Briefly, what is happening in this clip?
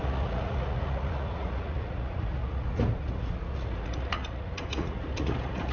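Semi-truck diesel engine idling steadily.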